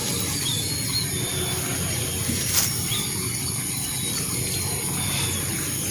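Steady high-pitched insect buzz, with a few short, faint bird chirps and a low rumble underneath.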